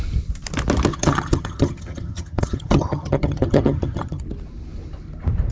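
Quick clicks and knocks of hands working a hook and bait on a plastic bait tray, thickest through the middle and tailing off near the end.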